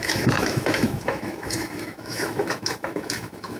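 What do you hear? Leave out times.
Red silicone spatula stirring and scraping thick cocoa cake batter round a mixing bowl: irregular soft scraping and squelching strokes.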